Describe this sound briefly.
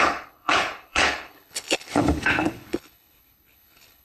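Wooden block knocking a splined drive coupling onto the shaft of a Linde HPR100 hydraulic pump.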